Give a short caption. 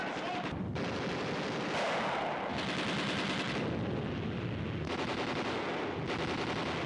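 Dense, continuous battle gunfire of rifles and machine guns, with a few brief breaks, heard through the dull, narrow sound of an old film soundtrack.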